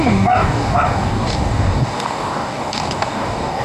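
Outdoor background with a low wind rumble on the microphone that cuts off suddenly about halfway through, a few faint short chirps in the first second, and scattered sharp clicks.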